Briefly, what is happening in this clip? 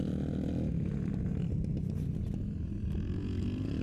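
Off-road racing sidecar motorcycles running on the course, their engines revving, the pitch rising and falling repeatedly as they accelerate and shift.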